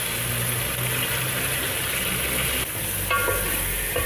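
Potato and aubergine pieces sizzling steadily in oil and masala in a steel pot while being stirred with a wooden spoon, with a short squeaky scrape a little after three seconds in.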